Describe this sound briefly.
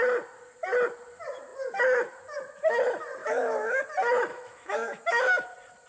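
Walker coonhounds barking and bawling in quick succession, baying at a caged raccoon.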